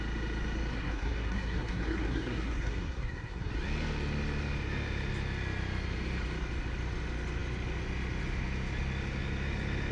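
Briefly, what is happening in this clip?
Honda CRF250L's single-cylinder engine running under way.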